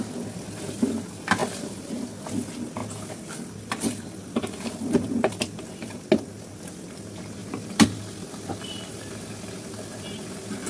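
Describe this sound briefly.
A hand mixing raw beef pieces with spice paste in an aluminium pot.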